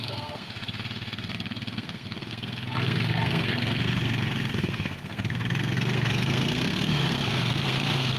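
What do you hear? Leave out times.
Honda Rancher 420 ATV's single-cylinder engine running under throttle as the quad churns through deep muddy water, with water splashing.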